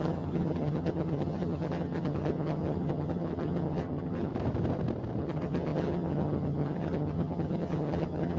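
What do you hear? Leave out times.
Loud, steady wind rushing over the microphone of a moving motorcycle, with the motorcycle's running engine and road noise underneath.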